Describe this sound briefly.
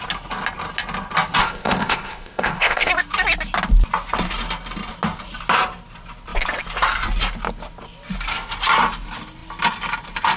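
Steel C-clamps being fitted and tightened on a channel-iron forming die, pressing a stiffening bead into the edge of a sheet-metal fuel tank: irregular metallic clinks, clicks and knocks.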